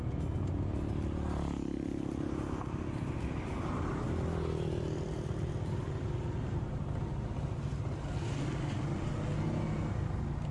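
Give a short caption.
Honda RS150R's single-cylinder four-stroke engine running under way, its note shifting with throttle changes a few times.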